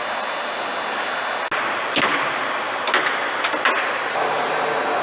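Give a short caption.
Steady hangar background noise fading in.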